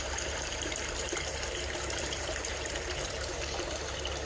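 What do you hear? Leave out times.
Hot-spring water pouring steadily from a spout into a wooden open-air bath tub, a continuous splashing trickle into the filled tub.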